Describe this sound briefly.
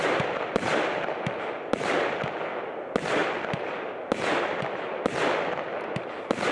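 'Yess!' consumer fireworks cake from Engelsrud Fyrverkeri firing shot after shot.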